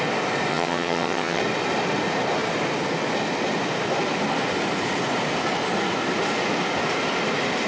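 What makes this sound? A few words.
train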